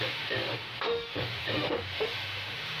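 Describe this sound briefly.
Tuna frying in melted margarine in a wok, sizzling steadily while a spatula stirs it, with frequent short scrapes and clicks against the pan.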